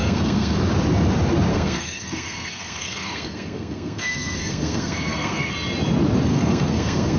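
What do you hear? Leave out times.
Freight train of boxcars, tank cars and covered hoppers rolling past close by: steel wheels rumbling and clattering over the rails, with high-pitched wheel squeal that comes and goes as the cars take the curve.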